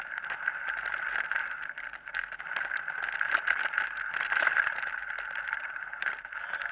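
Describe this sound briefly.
Mountain bike ridden along a bumpy dirt forest track: a continuous rattle and buzz with frequent short knocks as the bike and its mounted camera jolt over the ground.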